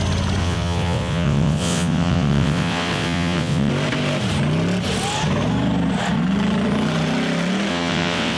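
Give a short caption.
Rock bouncer buggy engine revving hard as it climbs a steep dirt hill, its pitch rising and falling over and over as the throttle is worked.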